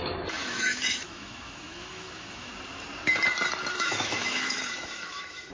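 Broken glass clinking and crunching in two bursts, about half a second in and again around three and a half seconds in, as a scale RC crawler truck drives over debris.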